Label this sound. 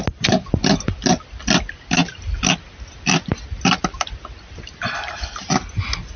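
landed fish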